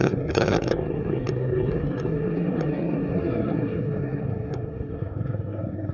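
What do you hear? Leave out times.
Motorbike engine running steadily while riding, with wind and road noise.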